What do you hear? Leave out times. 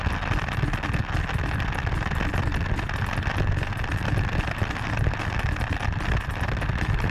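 Motorcycle riding at steady speed: engine running under a constant rush of wind noise on the bike-mounted microphone.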